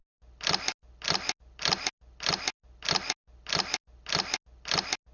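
Camera shutter firing nine times in a steady series, a little under twice a second, each shot a quick double click. A short high beep sounds at the very start.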